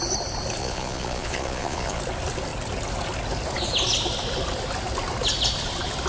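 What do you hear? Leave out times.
Steady trickling, rushing outdoor noise by a river.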